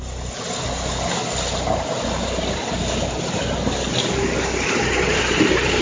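Road roller's engine running steadily, a continuous low hum with a noisy hiss above it.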